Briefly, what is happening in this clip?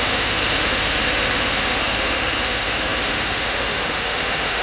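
1992 Corvette V8, which has a misfire, held at a fast idle by hand at the throttle.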